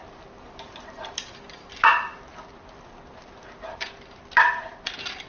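Metal pizza cutter rolling through soft biscuit dough and striking a wooden cutting board: two sharp knocks with a brief metallic ring, about two and a half seconds apart, with a few lighter clicks between.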